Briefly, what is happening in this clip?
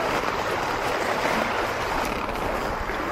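Steady rush of a flowing creek.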